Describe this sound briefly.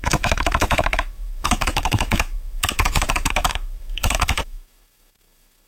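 Typing on a laptop keyboard.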